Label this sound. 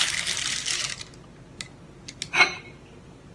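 paper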